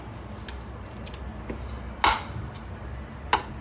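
A few light clicks and one sharper knock about two seconds in: a wooden spoon tapping against a metal baking pan while spreading oat batter.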